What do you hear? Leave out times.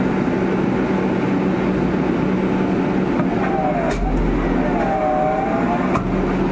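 Sany concrete pump running, its engine and hydraulic system giving a steady drone whose pitch shifts now and then. A few knocks come through.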